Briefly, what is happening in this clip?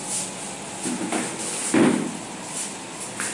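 Swivel TV wall-mount arm being handled.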